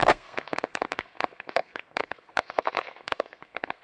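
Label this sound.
dry grass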